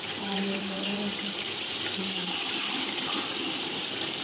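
Meat and masala curry sizzling and bubbling in oil in an aluminium pot, a steady hiss. The sound is the bhunai stage: the last of the water is cooking off and the meat has begun frying in its oil.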